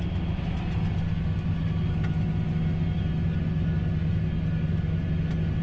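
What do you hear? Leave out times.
John Deere 8330 tractor's six-cylinder diesel running steadily under load while pulling a seed drill, heard inside the cab as an even drone with a faint steady whine above it.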